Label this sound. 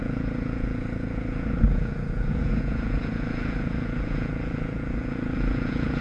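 motorcycle engine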